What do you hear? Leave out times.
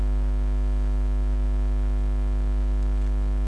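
Steady, unchanging electrical mains hum with a long row of evenly spaced overtones.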